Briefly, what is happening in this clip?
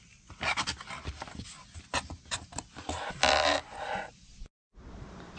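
Cardboard box flaps, a paper insert and foam packing being handled: a run of rustles, scrapes and light taps.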